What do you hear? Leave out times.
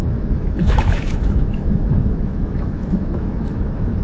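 Water lapping against a fishing kayak's hull as it moves over a light chop, with wind rumbling on the microphone.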